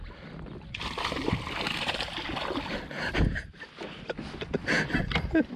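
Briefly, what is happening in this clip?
Water splashing around a kayak as a hooked bass is fought and brought in beside it.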